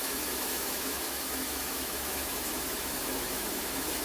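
Steady, even hiss of ginger-garlic-onion-chili masala paste frying gently in oil in a steel pot, with no stirring.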